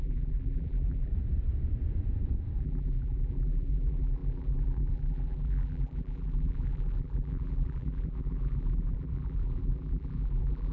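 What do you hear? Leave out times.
A car driving along a road: a steady low rumble of tyre and road noise.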